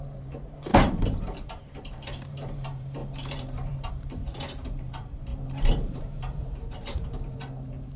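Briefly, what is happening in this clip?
Hand come-along (ratchet cable puller) being cranked under load while winching a car, its ratchet clicking with each stroke of the lever.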